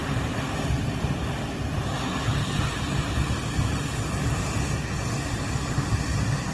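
Hot air rework station blowing steadily onto a circuit board, a constant rushing hiss, heating the solder joints to free a micro USB port.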